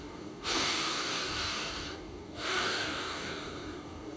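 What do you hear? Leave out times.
Slow bhastrika pranayama.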